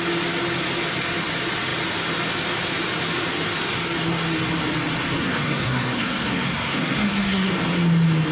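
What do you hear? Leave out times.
Cordless DeWalt drill driving a home-made two-speed go-kart transmission in first gear, spinning the chain drive and the rear axle with the rear wheels turning free. A steady motor whine climbs slowly in pitch over most of the run.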